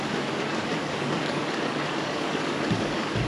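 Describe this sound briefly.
Steady summer rain falling on trees and ground.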